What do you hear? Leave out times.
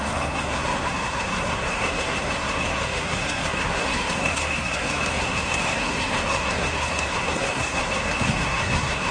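Diesel engine of a 1988 Kenworth-badged Volkswagen 13.210 wrecker truck idling steadily.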